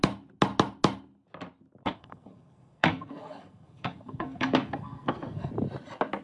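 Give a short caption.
Hammer knocking a wooden rail down onto the ends of upright wooden slats to seat the joints: runs of quick, sharp knocks with short pauses between them.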